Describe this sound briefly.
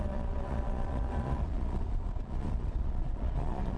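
Mazda Miata race car's four-cylinder engine heard from inside the cockpit under race load. Its pitch falls and climbs several times as the driver brakes, shifts and accelerates through the corners, over a steady low rumble from the car.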